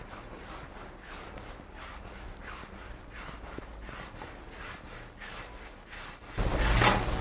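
Hands rolling simit dough into a rope on a marble countertop: a soft rhythmic rubbing, about three strokes a second. About six and a half seconds in, the sound jumps abruptly louder, with a rushing noise and low hum under the strokes.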